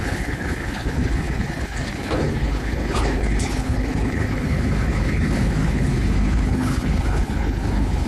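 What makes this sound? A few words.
engine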